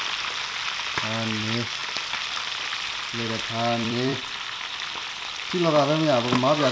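Whole fish shallow-frying in hot oil in a pan: a steady sizzle. A man's voice breaks in briefly three times, loudest near the end.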